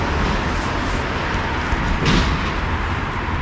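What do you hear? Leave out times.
Steady rushing noise with a deep, unsteady rumble underneath.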